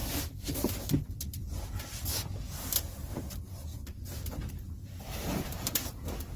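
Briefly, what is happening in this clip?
Wood fire crackling in a stone fireplace with irregular sharp pops, over a steady low rumble, mixed with the rustle and scrape of a foam sleeping mat being spread over rocks.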